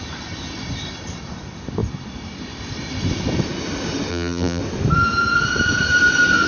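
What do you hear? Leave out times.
SBB passenger train coaches rolling past at close range, wheels rumbling and clattering.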